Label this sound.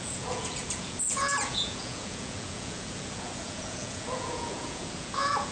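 raven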